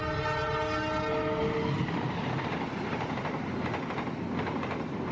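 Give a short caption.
Argo Dwipangga express train, hauled by a diesel locomotive, passing at speed.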